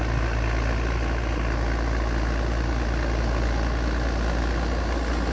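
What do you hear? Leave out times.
TG 75 crawler bulldozer's diesel engine running steadily while it works earth with its blade.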